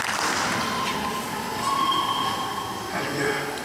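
Applause from a gathering, fading out about half a second in, then quieter room sound with faint voices.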